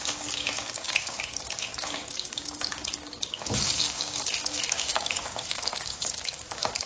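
Frozen falafel patties frying in hot oil in a pan, the oil sizzling and crackling steadily with a louder flare of crackle about three and a half seconds in.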